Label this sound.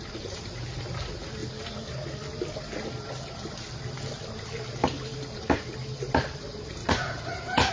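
knocking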